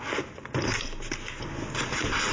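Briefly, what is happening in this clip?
Cardboard box and its styrofoam packing insert being handled as the box is opened: scattered rustles, scrapes and light knocks.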